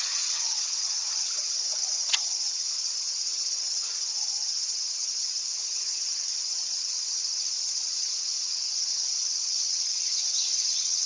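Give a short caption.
Steady, high-pitched drone of a summer cicada chorus.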